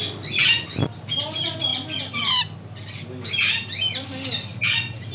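Caged parrots calling: a run of short, shrill squawks and chirps, several each second, with one sharp knock about a second in.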